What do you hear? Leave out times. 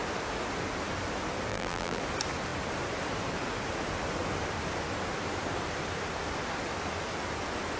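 Steady rushing noise, even across low and high pitches.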